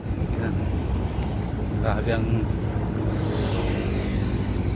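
Road traffic running steadily beside a multi-lane road, with one vehicle passing close by in the last couple of seconds.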